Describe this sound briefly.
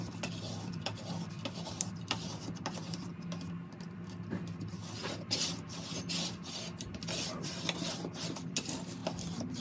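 Hands rubbing and pressing a printed paper image flat onto a tray: quiet scratchy rubbing with many small taps and clicks, over a faint steady low hum.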